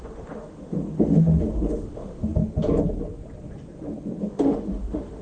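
Low rumble and a few scattered knocks inside a sailboat's cabin under way.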